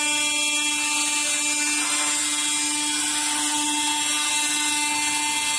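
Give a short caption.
Cordless oscillating multi-tool running steadily as a high-pitched buzz, its blade pressed against the inner form tube. It is vibrating freshly poured castable refractory to settle the mix and drive out air bubbles.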